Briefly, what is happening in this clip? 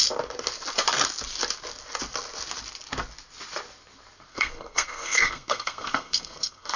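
Trading card pack wrappers being torn open and crinkled, in three spells of ripping and crackling with sharp clicks of card handling between them.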